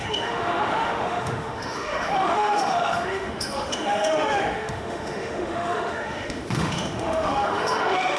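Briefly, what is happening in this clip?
Volleyball rally in a large indoor hall.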